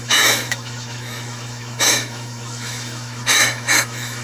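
A person breathing close to a phone microphone: several short, airy breaths a second or more apart, over a steady low hum.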